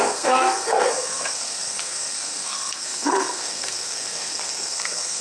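California sea lion barking: four short barks in quick succession, then one more about two seconds later.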